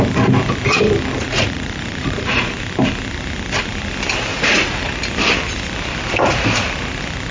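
Scattered light taps and clicks of a small square and pencil being set against a plywood cabinet's face frame while measurements are marked, with one sharper knock about six seconds in.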